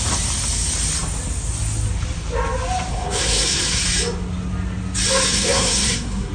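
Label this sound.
tire inflator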